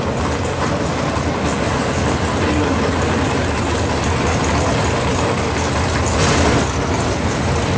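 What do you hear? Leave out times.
Chevy II Nova drag car's engine held at high revs through a rear-tyre burnout, its pitch climbing in steps.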